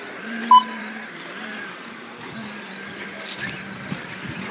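Radio-controlled stadium trucks racing on a dirt track: a steady mix of small-motor whine and tyre noise, with a short, loud, high beep just under a second in.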